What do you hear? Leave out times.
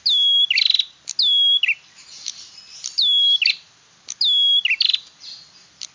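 Lure-call recording of the red-headed prenjak, a small songbird.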